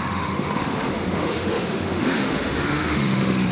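Dirt bike engines revving, the pitch rising and falling.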